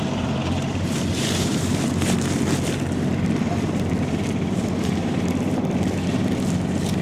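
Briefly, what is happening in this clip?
A barge's engine running steadily with a low hum.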